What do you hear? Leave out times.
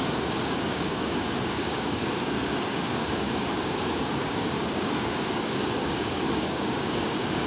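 Monsoon-flooded river rushing through a rocky gorge.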